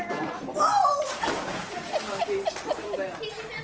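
Young girls talking and shrieking, with a high-pitched cry about half a second in and a short rush of noise just after it.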